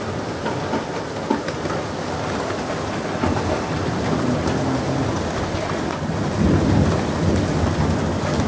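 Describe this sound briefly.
Rain falling steadily on yard surfaces.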